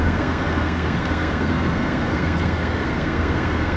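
Steady low mechanical hum under an even wash of noise, unchanging throughout: outdoor urban background sound.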